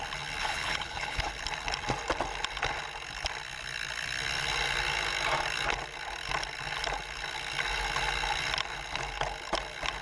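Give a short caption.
Mountain bike riding over a dirt trail covered in dry leaves, heard from a camera mounted on the frame: tyre noise on leaves and dirt with the bike rattling and clicking over the bumps. The noise changes abruptly a few times.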